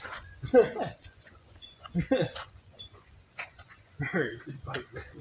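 Footsteps crunching on a gravel road, with a few brief soft laughs or murmured voice sounds.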